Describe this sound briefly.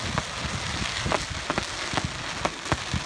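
Fireworks display.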